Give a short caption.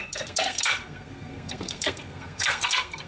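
Plates clattering and clinking as they are stacked and slid onto cupboard shelves: an irregular run of knocks and clinks, a few of them ringing briefly.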